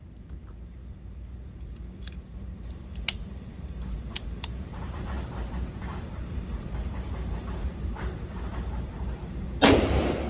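A single loud shot from a Bond Arms Cyclops .45-70 derringer firing a 300-grain load, about nine and a half seconds in, echoing for about a second around an indoor range. Before it, a steady low rumble with a few faint clicks.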